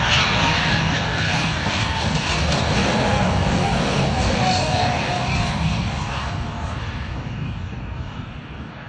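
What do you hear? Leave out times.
Twin-engined DHL cargo jet flying low overhead on its landing approach. The engine noise is loud.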